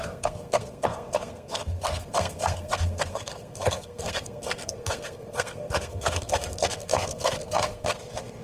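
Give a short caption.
A kitchen knife chopping raisins on a bamboo cutting board.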